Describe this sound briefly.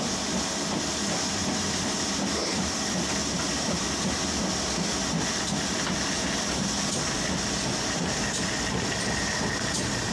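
Steady hiss of steam from a standing GWR 52xx 2-8-0 tank locomotive.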